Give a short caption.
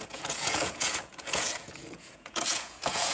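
Clear plastic toy packaging being handled and pulled apart.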